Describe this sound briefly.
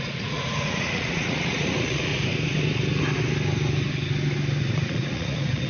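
A motor vehicle's engine.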